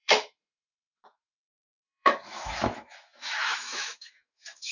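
Plastic static-cling window film being handled on a tile floor: a short sharp crackle, then about two seconds of the sheet rustling and sliding as it is pulled and repositioned, and a few short crinkles near the end.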